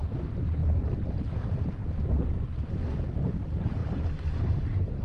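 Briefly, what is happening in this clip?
Steady, heavy wind noise on the microphone, a low rumble, over water rushing and splashing along the hull of a small sailing dinghy under way.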